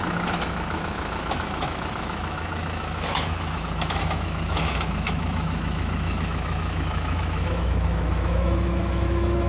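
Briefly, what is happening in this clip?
Diesel farm tractor engine running steadily as it drives.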